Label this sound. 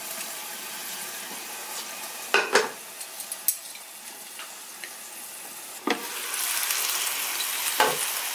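frying fish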